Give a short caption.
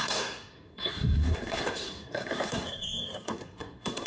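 Irregular clicks, knocks and clatter of hard plastic from a toy garbage truck and its toy wheelie bins being handled and moved on a wooden floor.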